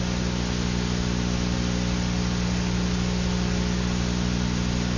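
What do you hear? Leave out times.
Steady loud electrical hum with hiss: recording noise with no other sound in it.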